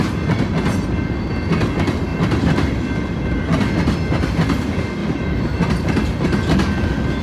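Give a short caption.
Loaded freight tank cars rolling past at speed, their wheels clicking over the rail joints over a steady rumble. A thin, steady high tone runs over it the whole time.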